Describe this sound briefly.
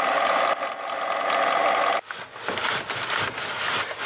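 Metal lathe running with its gear train humming while a tool swung on a ball-turning attachment finishes cutting a metal ball.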